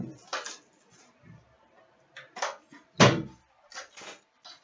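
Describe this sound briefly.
A sealed box of hockey trading cards being opened by hand: scattered taps and clicks of cardboard with crinkling of wrapper.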